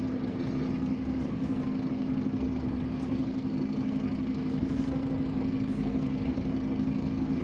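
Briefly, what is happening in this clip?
Engine cooling fan of a first-batch Scania bus running with a steady hum over the idling engine, heard from inside the passenger cabin.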